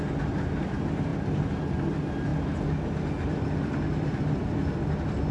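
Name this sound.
machinery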